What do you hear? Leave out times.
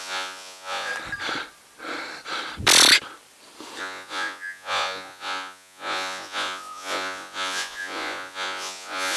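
Footsteps crunching through dry fallen oak leaves, with twigs and branches brushing and scraping as someone pushes through thick brush.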